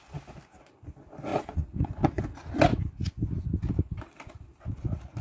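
Cardboard product boxes handled by hand on a hard floor: irregular knocks, taps and rustling as a box is picked up and its flaps opened, the sharpest tap about two and a half seconds in.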